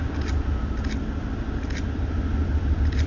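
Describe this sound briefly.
Approaching freight train hauled by a GE C36-7i diesel-electric locomotive: a low rumble that grows steadily louder.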